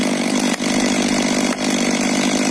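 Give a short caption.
STIHL MS 500i fuel-injected two-stroke chainsaw idling steadily after the cut.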